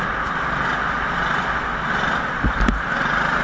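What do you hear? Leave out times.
Go-kart engine running as the kart is driven around a track, heard from onboard, with a few sharp knocks along the way.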